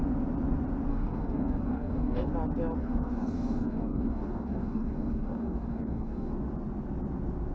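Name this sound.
car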